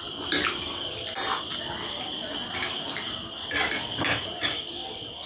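Crickets chirping steadily, with a few faint clinks of forks against plates, the sharpest about a second in.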